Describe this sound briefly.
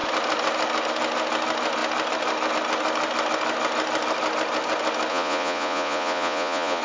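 Domestic electric sewing machine stitching a seam at a steady speed, with a rapid, even rhythm of needle strokes.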